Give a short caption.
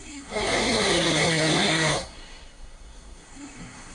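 A person snoring loudly.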